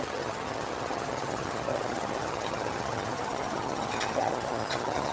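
Outdoor yard ambience: a steady background hiss with a faint low hum, broken near the end by three short, sharp high clicks or chirps.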